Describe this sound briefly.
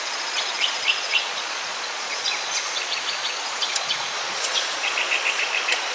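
Steady rush of a river flowing over rocks, with birds chirping over it in short, quick runs of high notes.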